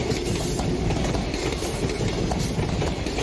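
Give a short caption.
A train passing close by, its wheels clicking over the rail joints.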